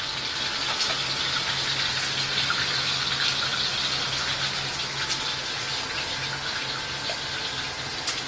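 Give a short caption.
Food sizzling in a wok over a high gas flame, a steady hiss over a constant low hum of the burners. A few sharp metal clinks of a ladle.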